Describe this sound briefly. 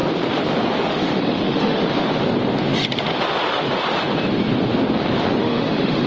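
Wind noise from the airflow of a hang glider in flight rushing over the camera's microphone: a loud, steady rush.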